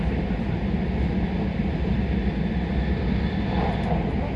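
Steady running noise of a Tohoku Shinkansen train at speed, heard from inside the passenger cabin: a constant low rumble with a rush of wheel and air noise.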